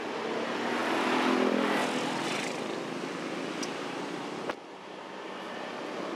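A motor vehicle passing by, its engine noise swelling to a peak about one and a half seconds in and then fading away. A single sharp click comes near the five-second mark.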